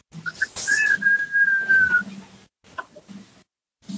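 A high, steady whistle-like tone lasting just over a second and dipping slightly in pitch at its end, after two brief shorter peeps. A few faint clicks follow.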